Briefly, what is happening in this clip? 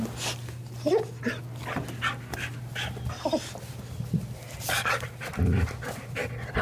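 Dogs playing: panting and scuffling, with a few short rising whines, over a steady low hum.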